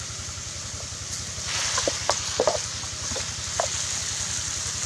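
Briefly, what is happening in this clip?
Pineapple, red pepper and onion sizzling steadily in a hot metal wok, stirred with a steel spatula.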